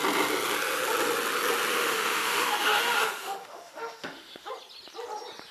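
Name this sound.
animal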